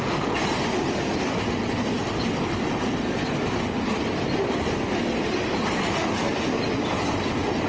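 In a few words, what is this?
freight train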